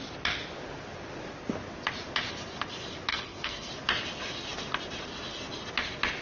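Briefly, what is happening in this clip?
Chalk writing on a chalkboard: a string of short, sharp irregular taps and light scratches as the letters are formed.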